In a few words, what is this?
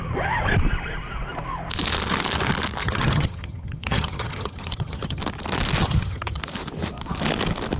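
plastic bag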